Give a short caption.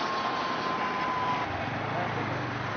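Street traffic: motor vehicles running and passing steadily, with short horn toots now and then.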